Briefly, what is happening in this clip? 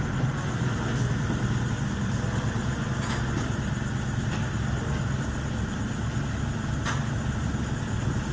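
Kubota L4508 tractor's diesel engine running steadily at low revs as the tractor with its rotary tiller climbs the ramps onto a truck bed, with a few faint knocks.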